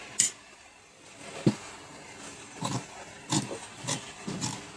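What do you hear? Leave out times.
Large steel tailor's shears cutting through suiting fabric: an irregular string of sharp snips and crunches as the blades close, a few of them loud.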